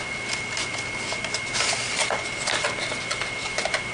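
Soft scattered clicks and rustles of hands working a tube of Noctua NT-H1 thermal paste out of a foam insert in a cardboard accessory box, over a faint steady high whine.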